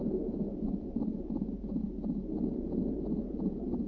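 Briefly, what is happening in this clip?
Steady, muffled low womb-like ambient sound played by a pregnancy app's 3D baby view.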